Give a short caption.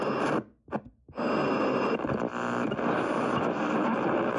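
Sony WM-F102 Walkman's radio played through a small portable speaker, giving a hiss of static between stations.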